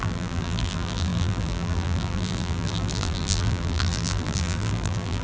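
Light rustling and soft clicks of thin card and paper as a phone box's small instruction cards are pulled apart and handled, over a steady low hum.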